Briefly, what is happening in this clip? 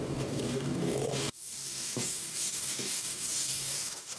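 A solvent-soaked cloth rubbing over a mini car's metal body. It comes in several stretches.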